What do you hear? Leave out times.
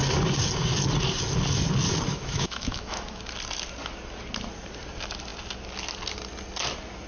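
Cookware clattering: a metal utensil knocking and clinking against a pot.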